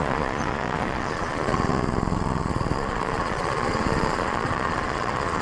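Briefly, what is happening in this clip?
A go-kart's engine running under way, its pitch rising and falling with the throttle through the corners of a lap.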